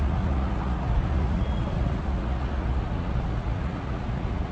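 Steady low rumble with an even hiss underneath: background noise with no distinct events.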